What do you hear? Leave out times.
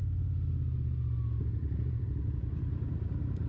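Motorcycle engine heard from the rider's position.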